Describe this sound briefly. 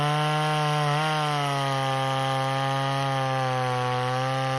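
Stihl MS170 two-stroke chainsaw, running on an aftermarket HIPA carburetor, cutting through a dead fir log at full throttle.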